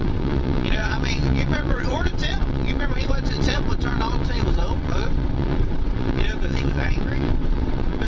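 Steady road and engine noise inside a moving car's cabin, under a man talking.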